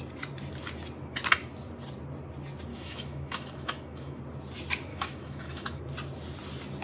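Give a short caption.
Tarot cards being handled on a cloth: slid and picked from a fanned deck and laid down, making faint scattered swishes and light snaps.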